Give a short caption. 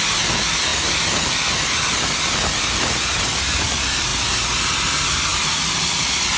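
DOFF superheated steam cleaner's lance jetting steam against brickwork: a loud, steady hiss.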